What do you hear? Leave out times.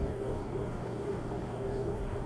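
Outdoor background noise: a steady low hum over a rushing haze.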